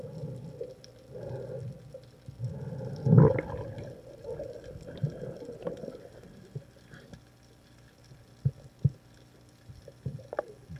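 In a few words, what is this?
underwater water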